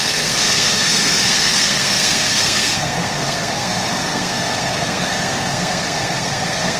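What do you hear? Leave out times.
F-16 jet engine running on the ground, its engine kept running for hot-pit refuelling: a loud, steady rushing hiss with a high whine held on one pitch.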